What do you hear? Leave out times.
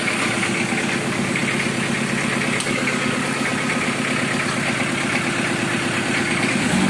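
Isuzu diesel engine of a generator set running steadily on test after an alternator replacement.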